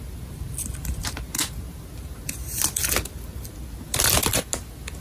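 Plastic packaging crinkling and rustling as it is handled, in scattered short crackles, with the loudest burst of crinkling about four seconds in.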